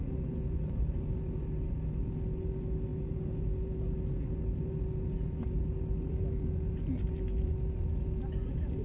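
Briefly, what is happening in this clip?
Jet airliner on its takeoff roll, heard from inside the cabin.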